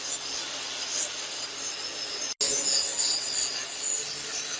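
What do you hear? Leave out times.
Handheld angle grinder with a flap disc grinding a small piece of steel cut from angle iron: a steady, harsh grinding hiss over the motor's hum.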